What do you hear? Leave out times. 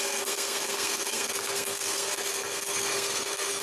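Stick (MMA) welding arc from an Evrolux IWM190 inverter welder, burning a basic-coated LB electrode overhead at low current: a steady crackling hiss with small pops, over a steady faint hum.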